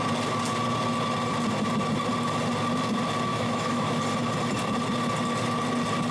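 Electric nut-butter grinder running steadily as it grinds pistachios into paste: a loud motor hum with a high whine that cuts off near the end.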